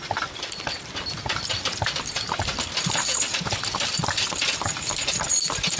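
Horse's hooves clopping on a paved road as it pulls a two-wheeled cart, a steady run of sharp hoofbeats that grows louder over the last few seconds as the horse comes closer.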